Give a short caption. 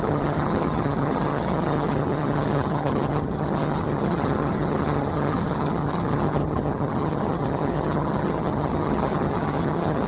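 Paramotor engine and propeller running steadily in flight, mixed with wind rushing over the microphone.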